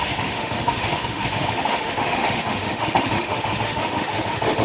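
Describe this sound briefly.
Chozhan Express passenger train running, heard from on board: a steady rumble and rattle of the carriage's wheels on the rails.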